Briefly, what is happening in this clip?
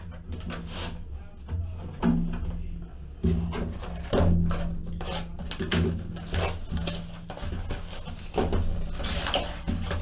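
Cardboard trading-card hobby box being opened and its foil packs handled, with scattered knocks and scrapes.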